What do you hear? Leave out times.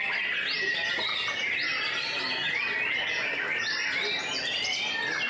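White-rumped shama (murai batu) singing: a dense, unbroken stream of rapid short notes and quick pitch slides, with several birds' songs overlapping.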